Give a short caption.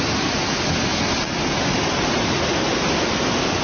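Fast-flowing brown floodwater rushing through a street: a steady, dense rush of water.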